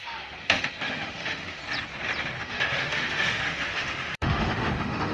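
Diesel engine of a Mack LE rear-loader garbage truck running, with a recycling cart banging against the McNeilus hopper about a second in, then metallic clatter and thin squeaks. The sound drops out for an instant past four seconds, and the engine is louder and deeper after that.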